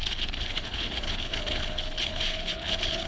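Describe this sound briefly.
1956 Mercedes-Benz 300 SL's straight-six engine running on the move, its pitch rising and falling with the revs. Heavy wind buffeting on the externally mounted microphone.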